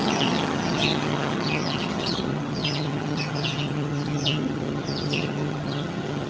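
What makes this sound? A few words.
sparrow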